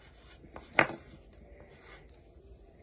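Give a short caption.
Wooden pencil writing on a sheet of paper: faint, continuous scratching strokes, with a few sharper ticks of the pencil.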